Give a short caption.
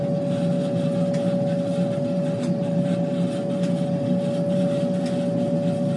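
A workshop motor running steadily: a constant drone with a single mid-pitched whine held throughout.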